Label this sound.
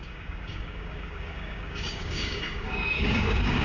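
tram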